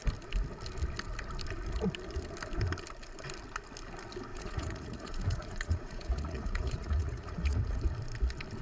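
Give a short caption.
Muffled water noise recorded underwater while snorkelling: water rushing and sloshing over the microphone in low, uneven swells, with many small scattered clicks and crackles.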